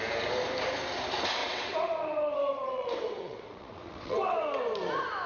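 A young child's voice making two long, drawn-out calls, each falling in pitch, the second starting about four and a half seconds in. A single sharp knock about one and a half seconds in.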